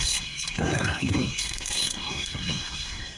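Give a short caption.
Spinning reel clicking as a hooked trout is reeled in.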